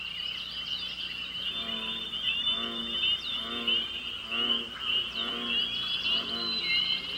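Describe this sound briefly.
Pond sounds.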